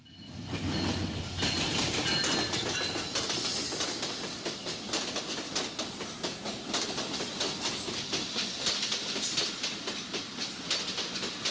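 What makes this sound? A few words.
passenger train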